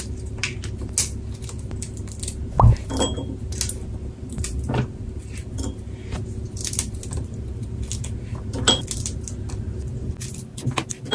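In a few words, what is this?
knife chopping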